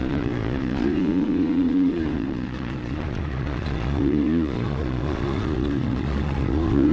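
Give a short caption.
Dirt bike engine heard up close from the bike, revving up and backing off over and over, its pitch climbing and dropping as the rider accelerates and shuts off around the motocross track.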